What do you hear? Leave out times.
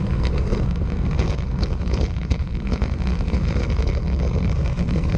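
Steady low rumble of wind and road noise on the microphone of a camera moving at speed, with no breaks or distinct events.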